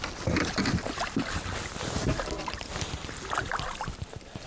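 Rustling and scattered knocks as clothing and gear are handled in a small boat, close to a chest-mounted camera's microphone; the knocks come thickest in the first couple of seconds.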